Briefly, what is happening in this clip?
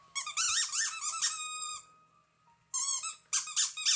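Dog's squeaky toy squeaking in quick runs of rapid squeaks as a miniature schnauzer chews and bites on it.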